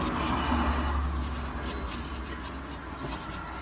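Watercolour brush working cerulean blue paint onto paper: a faint, soft rubbing, strongest in the first second and a half.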